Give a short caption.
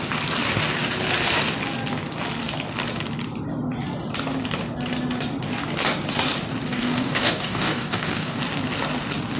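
Plastic mailing bag crinkling and rustling irregularly as it is cut and pulled open, with many short sharp crackles.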